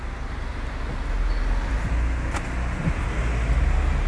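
Convertible car driving with its roof down: steady road and wind noise with a low rumble, growing a little louder after about a second, and one faint click a little past halfway.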